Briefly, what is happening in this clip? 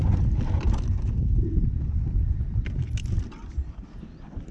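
Mountain bike riding down a loose, rocky trail: tyres crunching over stones and the bike clattering with irregular sharp knocks, over a heavy rumble of wind on the microphone.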